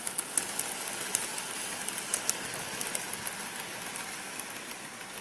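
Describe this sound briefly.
Kato N-scale Amtrak model train running on the track.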